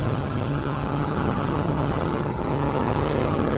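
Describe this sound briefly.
Steady rush of wind on the microphone and tyre noise from a bicycle rolling along a tarmac road.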